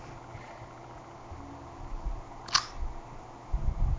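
Hand handling of an iPod Touch held right up to the microphone: a steady hiss with low bumps, one sharp click about three quarters of the way through, and heavier low thuds near the end.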